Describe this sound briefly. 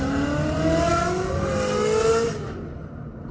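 Ferrari 360 Modena's V8 at full throttle, heard from inside the cabin: the engine note climbs steadily in pitch as it revs up toward about 6,000 rpm.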